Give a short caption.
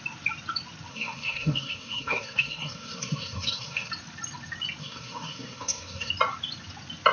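Chicken pieces frying in oil in a frying pan, a dense crackle and sputter of spitting fat.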